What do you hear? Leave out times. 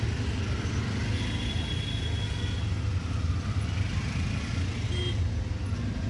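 Auto-rickshaw engine running steadily, heard from inside the open cab in slow traffic.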